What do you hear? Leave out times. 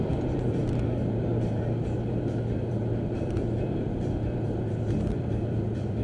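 Subaru Forester's flat-four engine and tyre noise, heard from inside the cabin while driving. The engine note holds steady.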